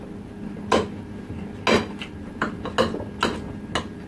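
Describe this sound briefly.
Metal fork clinking and scraping against a plate of rice and stew: about half a dozen sharp clicks.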